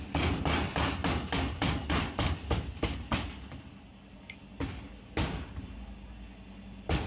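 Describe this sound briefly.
Meat cleaver chopping crispy-skinned roast pork on a round chopping block.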